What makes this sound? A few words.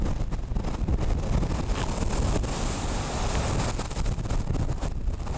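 wind and surf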